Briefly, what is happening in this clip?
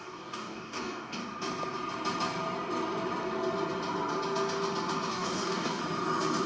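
Strong storm wind blowing steadily, a continuous rushing rumble with a faint sustained hum.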